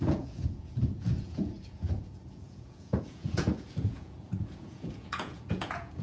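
A run of dull, low thumps with some knocking, then near the end a few sharp clicks of a ping pong ball bouncing as play starts again.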